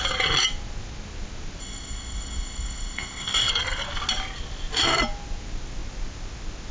METLImpt Sai Weapon Foley Light, Tap, Gentle
I recorded my Sai to get a variety of metal impacts, tones, rings, clangs and scrapes.
impact, metal, strike